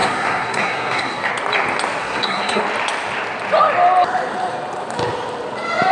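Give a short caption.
Table tennis ball being hit back and forth in a rally: a run of sharp clicks as it strikes the bats and bounces on the table, ringing in a large hall.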